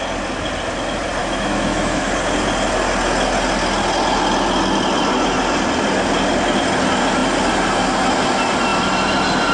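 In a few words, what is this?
train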